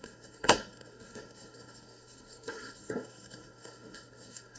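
Baseball trading cards being handled and flipped one by one off a stack held in the hands: light rubbing and ticking of card on card, with sharp card snaps about a second in and again near the end, and two softer ones in between.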